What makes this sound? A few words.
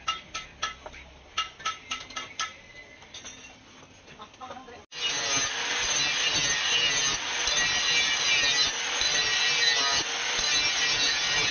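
angle grinder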